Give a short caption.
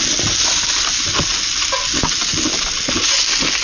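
Flour-dusted coral trout pieces shallow-frying in hot oil in a pan: a steady sizzle with scattered small crackles and pops.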